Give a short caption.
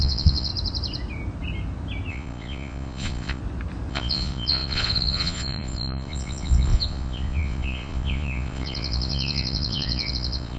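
Wild songbirds singing.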